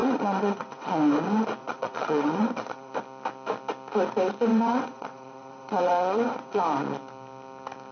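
A man's narrating voice from an old film, played back in low fidelity through a TRS-80 Model I's digitised audio, speaking in short phrases over a steady hum.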